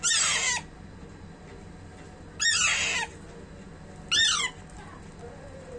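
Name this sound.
parakeet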